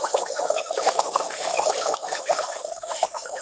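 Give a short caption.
A pot of meat curry broth (shorba) simmering uncovered, giving faint, irregular bubbling and popping.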